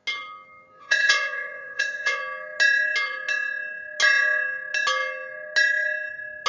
Παναγιά Σκοπιανή, Serifos, Grèce - Churchs bells